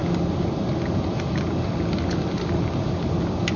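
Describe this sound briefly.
A steady low engine hum, with faint irregular clicks of a cat chewing wet food close by.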